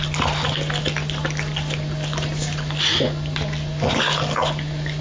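Dog sounds from the two dogs begging for a treat: a few short, noisy bursts about two and a half seconds in and again around three and a half to four seconds in, over a steady low hum.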